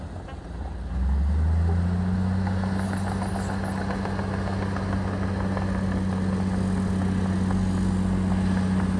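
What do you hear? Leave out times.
Heavy earthmoving machine's diesel engine running hard and steadily.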